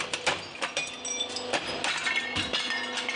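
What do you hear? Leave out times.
A hydraulic press's pump hums steadily as its plate bears down on an aluminium motorcycle engine block.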